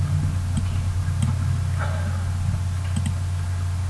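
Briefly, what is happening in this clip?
A few scattered clicks of a computer mouse or keyboard over a steady low electrical hum.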